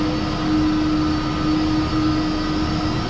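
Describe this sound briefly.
Jet airliner taxiing past, its engines running at low taxi power. The sound is a steady, dense rumble with a constant hum and thin, high, steady whine tones over it.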